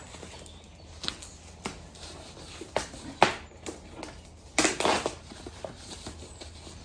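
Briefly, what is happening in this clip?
Plastic bag wrapping rustling and crinkling as it is pulled off a tower fan's motor base, with a few sharper snaps and knocks scattered through.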